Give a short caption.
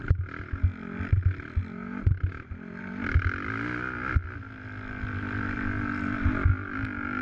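Race quad's engine heard from onboard, held at high revs with its pitch rising and falling as the throttle is worked.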